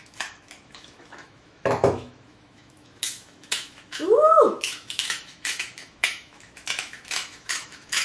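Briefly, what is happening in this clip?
Cooked king crab shell cracking and snapping as the legs are cut with kitchen shears and broken apart by hand: irregular sharp cracks and clicks throughout.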